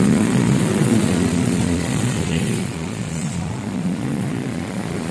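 A motor vehicle engine running steadily, its pitch shifting slightly and its level dropping a little about halfway through.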